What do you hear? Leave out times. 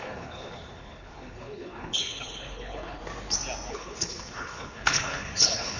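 Badminton rally: sharp smacks of rackets hitting the shuttlecock, some in quick pairs, and sneakers squeaking in short high squeals on the wooden court floor.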